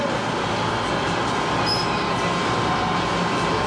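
Steady drone of a passenger boat's engines heard inside its cabin, with a brief high chirp about two seconds in.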